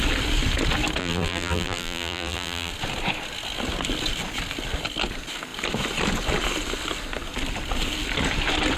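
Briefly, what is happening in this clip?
Mountain bike riding over a rough, rocky dirt trail: tyres grinding over dirt and stones, with a constant clatter of sharp knocks and rattles from the bike over the bumps.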